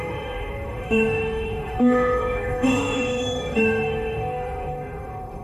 Sound effects > Other mechanisms, engines, machines
A grandfather clock's half hour chime.